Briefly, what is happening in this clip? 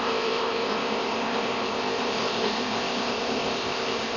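Honeybees buzzing around open hives: a steady hum of many flying bees.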